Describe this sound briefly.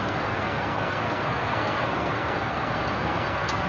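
Conrail diesel-electric locomotive running, a steady engine and rail noise with no distinct events.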